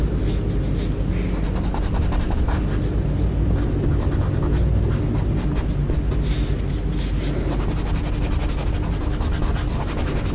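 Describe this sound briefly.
Graphite pencil scratching steadily across paper as an area of a drawing is shaded.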